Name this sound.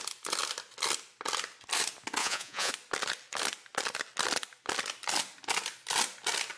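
plastic bottle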